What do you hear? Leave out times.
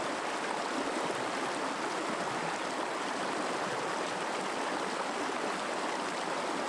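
Shallow mountain stream running over rocks, a steady rushing babble.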